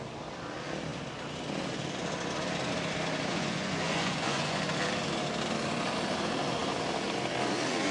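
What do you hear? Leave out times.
Dirt bikes and quad bikes riding past in street traffic, their small engines running steadily and growing louder as they approach.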